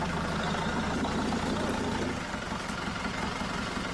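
Engine of a lifted off-road pickup idling steadily, a low drone that eases slightly about halfway through.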